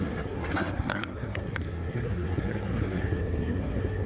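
Yamaha Grizzly 700 ATV's single-cylinder engine running at a steady throttle, with a few short knocks about a second in.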